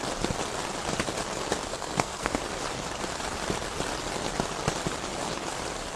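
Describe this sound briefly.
Thunderstorm rain falling steadily and heavily, with many sharp hits of single drops close by.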